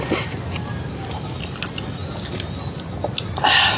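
A person eating very spicy instant noodles outdoors: faint background with one short, breathy sucking sound from the mouth about three and a half seconds in.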